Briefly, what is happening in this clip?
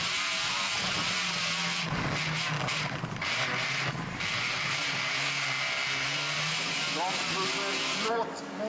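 Folkrace car's engine heard from inside the cabin during a race heat, its pitch repeatedly rising and falling as the driver accelerates, lifts off and changes gear, over a steady hiss.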